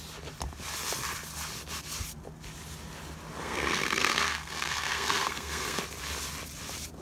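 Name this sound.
floral foam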